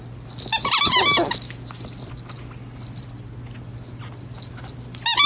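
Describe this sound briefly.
Plastic squeaky dog toy squeezed repeatedly in a Yorkshire terrier puppy's jaws.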